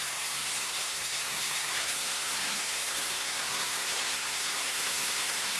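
Onion and mustard sauce sizzling steadily in a frying pan, an even hiss with no break.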